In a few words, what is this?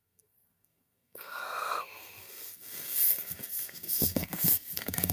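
handling noise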